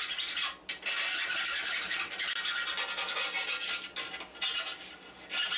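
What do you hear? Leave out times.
MIG welder running a weld on a steel plate.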